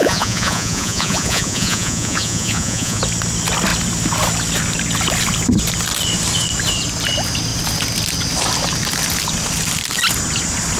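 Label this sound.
water splashing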